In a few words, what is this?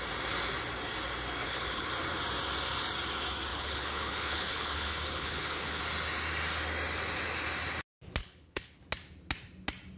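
cutting torch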